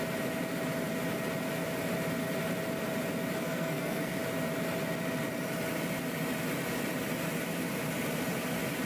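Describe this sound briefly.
Helicopter in steady cruising flight, heard from inside the cabin: continuous, loud engine and rotor noise with a steady whine running through it.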